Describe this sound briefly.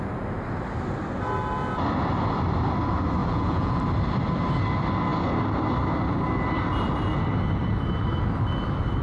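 Jet engines of an Airbus A320neo airliner running as it taxis, a steady rumble and hiss.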